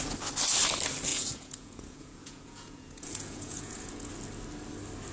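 Crinkly rustling of paper and a cardboard box being handled for about the first second and a half. After a short quiet gap, faint crisp crackling as a fried churros donut is broken apart by hand.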